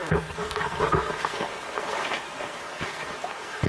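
Handling knocks on a hand-held 360 camera: one sharp knock about a third of a second in, a few softer taps, and another sharp knock near the end as a thumb comes over the lens. A short falling pitched sound trails off at the very start.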